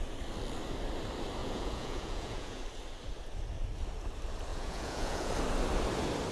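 Ocean surf breaking and washing up the beach, with wind rumbling on the microphone. The wash swells louder around four and a half to six and a half seconds in.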